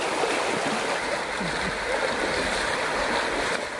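Shallow, fast-flowing river rushing over stones, with splashing from legs wading through the current.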